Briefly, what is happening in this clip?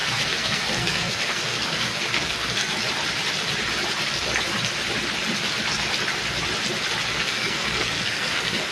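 Water sheeting down a stone water wall and splashing into a shallow pebble-lined pool: a steady, even hiss of falling and splashing water.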